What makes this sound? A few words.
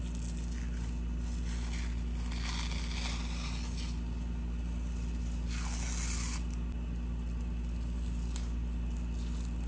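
peel-off mask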